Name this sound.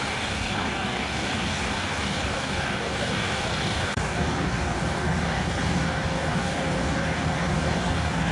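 compact track loader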